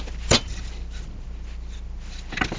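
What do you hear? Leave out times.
Sharp knocks of wooden parts, as boards of a dowel-jointed stand are fitted and tapped together: one knock.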